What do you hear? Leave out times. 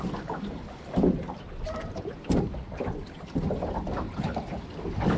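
Wind buffeting the microphone over water lapping and slapping against the hull of a small open boat, with a few short knocks of handling in the boat.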